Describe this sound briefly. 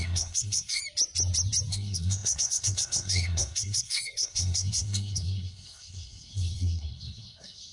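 Caged songbird (a 'wiceh' kept for training other birds) singing long, very fast trills of high repeated notes in several bursts.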